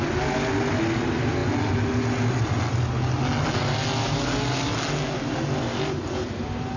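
Monster trucks' supercharged V8 engines running and revving loud, several engine notes rising and falling together.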